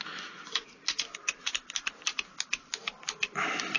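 Channel-lock (tongue-and-groove) pliers clicking as they are worked in the hands: a quick run of sharp metal clicks, about five or six a second, starting just under a second in.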